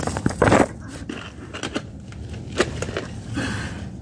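Handling noises: a brief loud scrape a little over half a second in, then a few faint clicks and rustles.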